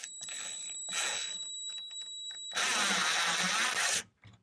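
Cordless drill/driver driving a screw into a plug cap in a wooden chair's side, so that the screw pushes the cap out. It first runs with a high, steady whine for about two and a half seconds, then runs louder for about a second and a half and stops suddenly.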